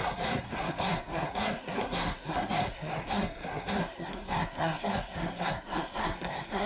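Wood rasp scraped back and forth in quick, even strokes across the glued wooden staves of a tumbadora (conga drum) shell, rounding its outside; about three strokes a second.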